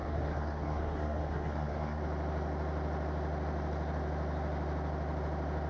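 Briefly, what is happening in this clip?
Standing Talgo 9 passenger train humming steadily at the platform, with a strong deep drone under a broader, even hum.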